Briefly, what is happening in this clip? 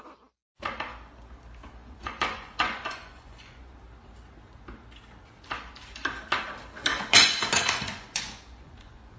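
A kitten's cries and meows.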